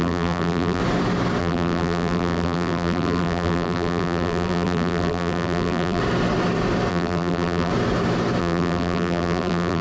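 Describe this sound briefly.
Steady, unchanging engine drone with a loud low hum and no change in pitch.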